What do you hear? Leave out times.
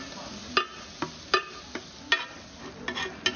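A flat metal spatula scraping and clacking on a hot iron griddle pan as rice is chopped and stir-fried into Korean dakgalbi fried rice (bokkeumbap), in about ten sharp, irregular strokes over a steady sizzle.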